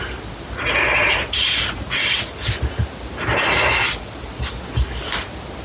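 Felt-tip nib of a Promarker alcohol marker rubbing across paper in a series of short colouring strokes, several rasping passes with short pauses between them.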